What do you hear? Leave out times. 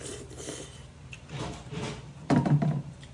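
Noodle-eating sounds: jjajangmyeon noodles being slurped and chewed.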